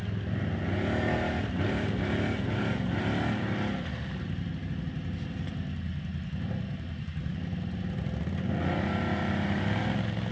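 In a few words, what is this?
ATV engine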